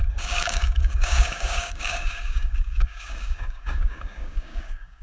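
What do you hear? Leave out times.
Snowboarder falling after losing an edge, tumbling and sliding down a snow slope: rushing and scraping of snow and board, with heavy wind rumble on the microphone and scattered knocks.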